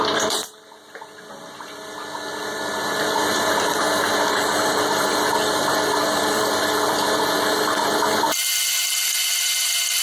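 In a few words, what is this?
welding arc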